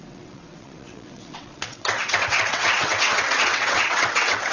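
A roomful of people breaking into applause about one and a half seconds in, clapping steadily from then on; before that only quiet room tone with a faint low hum.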